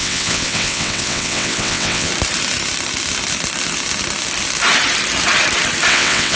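Robotic arc welding: the welding arcs crackle and sputter steadily as they throw sparks. There is one sharp click about two and a half seconds in, and several louder bursts of crackle in the last two seconds.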